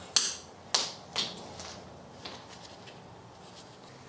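Sharp metallic clicks and clinks of the loosened bicycle headset locknut and spacer being unthreaded by hand and lifted off the fork's steerer: three crisp clicks in the first second and a half, then a few fainter ticks.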